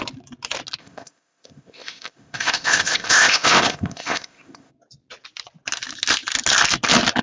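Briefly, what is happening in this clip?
Foil football-card packs being torn open and the cards handled.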